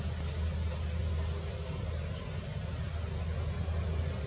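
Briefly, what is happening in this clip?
Steady low rumble with an even hiss over it, unchanged throughout; no distinct bird call stands out.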